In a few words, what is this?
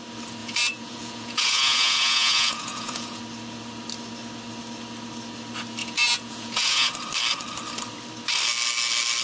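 metal lathe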